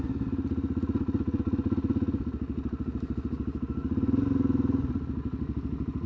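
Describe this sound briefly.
Suzuki DR-Z400SM's single-cylinder four-stroke engine as the bike slows.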